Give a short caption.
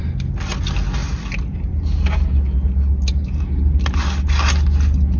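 A person chewing and biting into a chicken taco close to the microphone.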